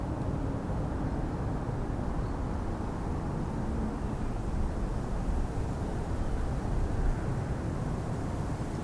burg/wupper: nähe diederichstempel - the city, the country & me: leaves scattering over the ground
the city, the country & me: february 8, 2012
Solingen, Germany, 8 February 2012